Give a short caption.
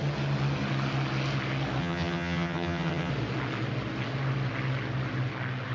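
Rolls-Royce Merlin V12 engines of Supermarine Spitfires flying low past as a steady deep propeller-engine drone.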